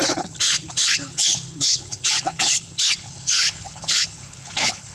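Baby macaque shrieking over and over in short, high squeals, about two a second, over a low steady hum.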